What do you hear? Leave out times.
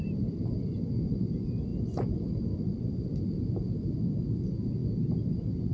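Open-air ambience on the water: a steady low rush with faint short chirps of distant birds a few times and a thin steady high tone.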